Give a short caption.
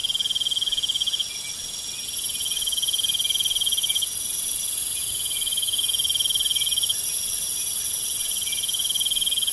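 Insects calling at night.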